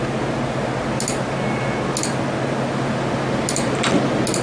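Computer mouse and keyboard clicks: about six short, sharp clicks spaced irregularly, a few closer together near the end, over a faint steady low hum.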